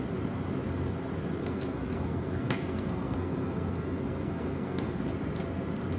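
Portable gas stove burner running with a steady roar while a cow's foot is singed in its flame, with scattered small crackles and one sharper crackle about two and a half seconds in.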